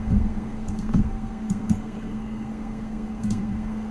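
A few scattered computer mouse clicks, about five or six spread irregularly across the few seconds, over a faint steady low hum.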